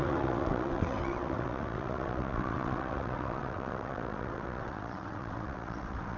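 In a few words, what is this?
motor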